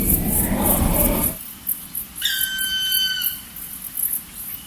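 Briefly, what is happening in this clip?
Wild floodplain-forest sounds from an unattended drop-rig recording: bird calls over a fast high ticking of insects.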